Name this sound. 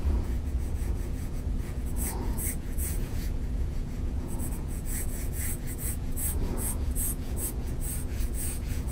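sketching strokes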